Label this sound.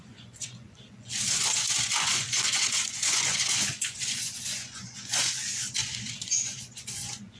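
cardboard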